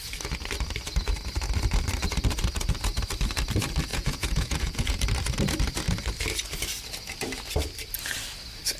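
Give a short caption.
Fingers tapping and scratching on a sturdy red plastic party plate held close to the microphone, a rapid stream of small clicks over a deep handling rumble.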